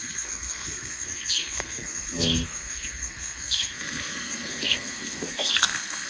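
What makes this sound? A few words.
bird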